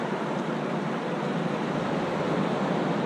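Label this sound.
surf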